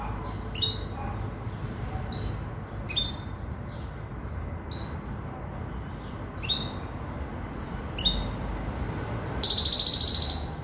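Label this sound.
finch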